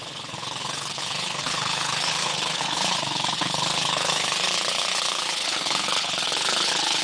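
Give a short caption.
Trials motorcycle engines running and revving as the bikes climb a rocky slope.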